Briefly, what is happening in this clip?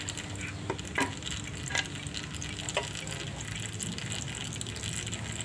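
Irregular metallic clinks, taps and knocks of tools and bolts against the motorcycle's clutch cover as the cover is worked loose and pulled off the engine.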